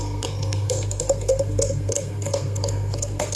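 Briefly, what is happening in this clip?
Rapid, irregular clicks and pops made with the mouth and fingers against the face, over a steady low hum.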